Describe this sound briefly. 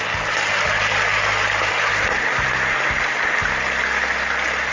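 Chicken pieces frying in hot oil.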